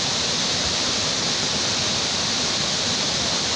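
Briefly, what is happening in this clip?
Dzhur-Dzhur waterfall, a five-metre-wide stream of water falling about 15 m from a limestone ledge into a deep pool, giving a steady, even rush of falling water.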